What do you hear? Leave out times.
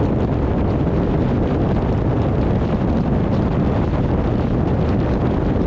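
Wind buffeting the microphone: a steady, loud low rumble with no breaks.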